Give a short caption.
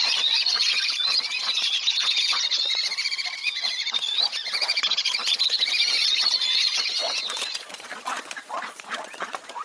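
A brood of Pacific black duck ducklings peeping, many high, rapid, overlapping calls.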